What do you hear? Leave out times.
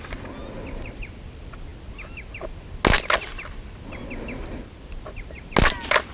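Umarex Ruger 10/22 .177 air rifle, powered by 12-gram CO2 canisters, firing pellets in semi-auto.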